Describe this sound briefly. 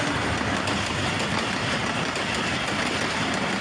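A large engine running steadily: an even low hum under a constant hiss, with no change in speed.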